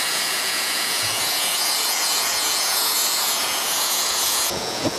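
Gas torch flame hissing steadily as it preheats a bearing shell before babbitt is poured; the hiss falls away a little near the end.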